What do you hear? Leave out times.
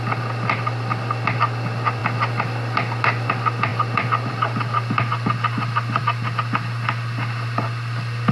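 Kitchen knife dicing an onion on a cutting board.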